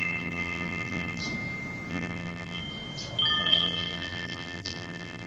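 Hanging wind chime of metal tubes ringing, several tubes struck together at the start and again about three seconds in, their tones holding on and slowly fading.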